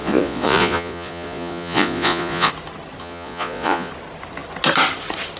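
Light clicks and taps of a fan's plastic rear motor cap being handled and pressed against the motor housing. One sharp click comes about two-thirds of a second in, with fainter ticks after it and two more clicks near the end.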